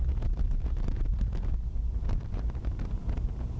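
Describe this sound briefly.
Aviat Husky A-1C's piston engine and propeller droning steadily in the cockpit on final approach to landing, with wind buffeting the microphone.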